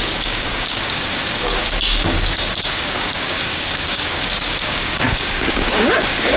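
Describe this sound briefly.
Hands handling camping gear on a hard table.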